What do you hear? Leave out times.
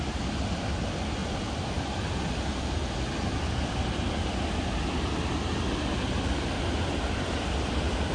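Steady, even rush of a tall waterfall's water falling and splashing.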